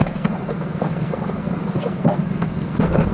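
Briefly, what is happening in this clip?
Irregular light knocks and clicks of objects being handled.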